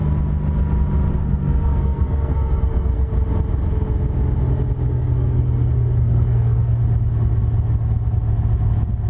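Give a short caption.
Chevrolet Nova's engine heard from inside the cabin, running low and steady as the car rolls along at low speed, with thin whines that fall in pitch.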